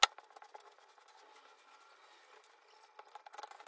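Hands kneading sticky pizza dough on a floured countertop: soft rubbing with many small sticky ticks, and one sharp click about a third of half a second in.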